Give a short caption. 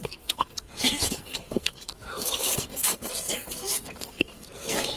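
A man eating grilled fish with his hands.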